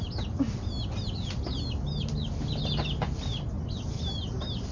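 Young chickens peeping without a break: a run of short, high chirps that fall in pitch, several a second, over a steady low rumble.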